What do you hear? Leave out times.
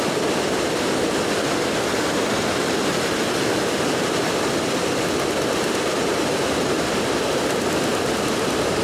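Mountain-river whitewater rapid rushing over boulders: a steady, unbroken rush of water.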